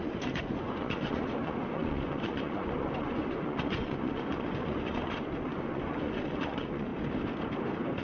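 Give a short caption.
Solar-powered miniature railway train running along its narrow-gauge track: a steady wheel-on-rail rumble with scattered clicks from the rail joints.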